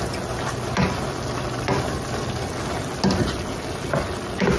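Thin-sliced beef and onions sizzling in a stainless steel skillet while being stirred with a silicone spoon, with several sharp taps of the spoon against the pan.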